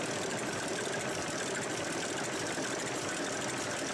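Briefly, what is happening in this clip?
Werkspoor TMAB 278 eight-cylinder trunk-piston diesel engine, freshly overhauled, running steadily with a dense, even mechanical clatter.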